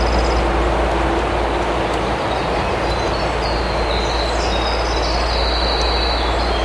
Loggin Truck Passing, Liscomb Game Sanctuary
Logging truck passing through the Liscomb Game Sanctuary. April 24th 2010 1143hrs.
Nova Scotia, Canada